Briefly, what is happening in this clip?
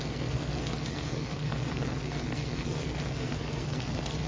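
Beans stewed with chorizo cooking in a frying pan on the stove: a faint, steady bubbling sizzle over a low hum.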